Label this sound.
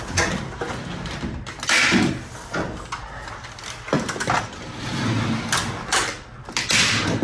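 power drill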